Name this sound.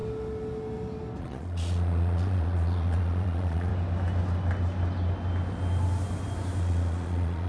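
diesel locomotive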